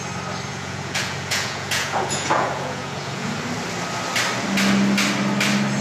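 Hammer blows on a construction site, struck in quick runs about two and a half a second, four in the first run and five in the second. Under them an engine hums steadily, getting louder about two thirds of the way through.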